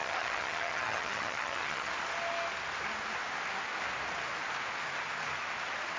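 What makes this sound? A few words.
audience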